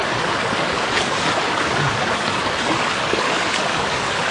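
Shallow rocky stream running along an overgrown trail bed: a steady rush of flowing water, with a few faint clicks.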